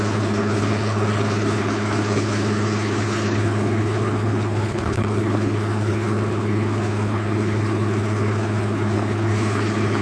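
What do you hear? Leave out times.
Fishing boat's engine running steadily while the boat is under way, a loud, even drone with a constant pitch.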